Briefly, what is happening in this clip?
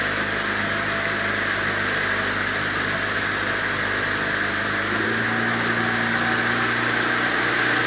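Small outboard motor pushing a boat at low speed.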